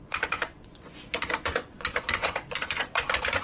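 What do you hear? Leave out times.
Typing on a computer keyboard in quick runs of key clicks.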